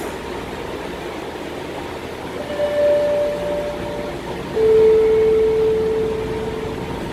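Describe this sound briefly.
Metro train standing at an underground platform with its doors open, its equipment giving a steady hum.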